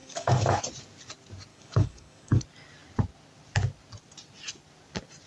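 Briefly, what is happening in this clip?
Oracle cards being handled on a cloth-covered table: irregular light taps and clicks as the deck is picked up and cards are moved.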